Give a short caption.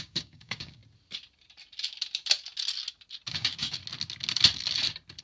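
Hard plastic parts of a DX Siren Patokaiser toy robot and its Trigger Machine vehicles clicking and clattering as they are handled and snapped together, in bursts of sharp clicks with a few short pauses.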